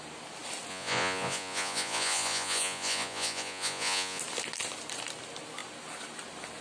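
Plastic snack wrapper being torn open and crinkled by hand: a run of sharp crackles lasting about four seconds, loudest at the first rip.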